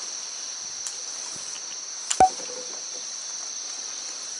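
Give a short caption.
Steady, high-pitched insect chorus. A few sharp knocks and clicks break in.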